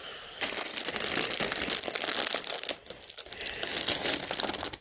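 Clear plastic crouton packet crinkling as it is handled and worked open, in two spells with a short break about three seconds in.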